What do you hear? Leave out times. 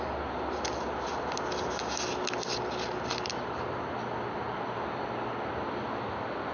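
A pleated paper baking cup being peeled off a soft sweet potato snack, a handful of short crisp crackles, over a steady outdoor background rumble.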